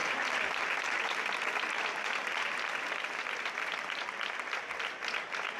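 A large crowd applauding, loud and dense at first, then slowly thinning and fading.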